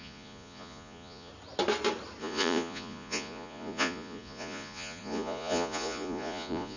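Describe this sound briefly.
A stainless steel slotted spoon clinking and scraping against a steel pot while stirring milk into cooked vermicelli. The strokes come irregularly.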